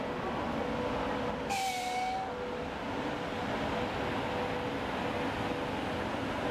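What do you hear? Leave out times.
VL80S two-section electric freight locomotive and its train of tank cars and timber flat wagons rolling past, a steady rumble of wheels on rail with a steady hum.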